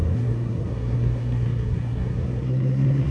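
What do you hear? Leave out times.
Street traffic with a constant low engine rumble.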